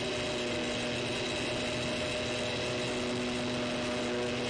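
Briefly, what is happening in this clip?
Electric motor and propeller of a Multiplex FunCub RC seaplane, heard from a camera mounted on the plane: a loud, steady whine made of several tones, at high throttle through take-off from the water and the climb.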